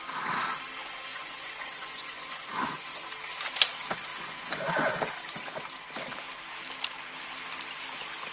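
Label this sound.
branches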